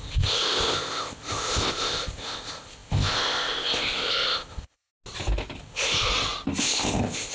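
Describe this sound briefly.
Handling noise from a phone being moved about: irregular rustling, fabric brushing over the microphone, and knocks.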